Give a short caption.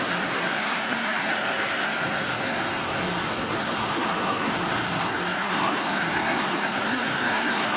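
Cub Cadet riding lawn tractor running under load with its mower deck cutting grass.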